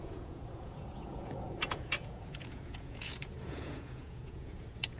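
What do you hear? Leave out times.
A long torque wrench and socket worked on a brake caliper bracket bolt: a few sharp metallic clicks and two short scraping rattles.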